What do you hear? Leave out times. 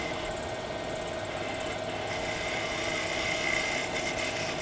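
Wood lathe running while a hand-held turning tool cuts a small wooden spindle, a steady scraping cut over the hum of the lathe.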